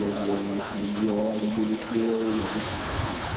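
A voice singing long held notes that step between a few pitches, breaking off about two and a half seconds in. A rushing noise follows.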